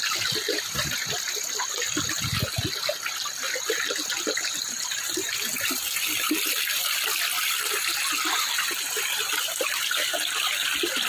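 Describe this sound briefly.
Shallow stream flowing and gurgling, with small irregular splashes from a person working bent over in the water.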